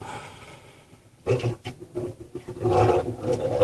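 Collared peccaries (javelinas) growling in a scuffle among the herd. The growls start faint and grow louder and nearly continuous from about one and a half seconds in.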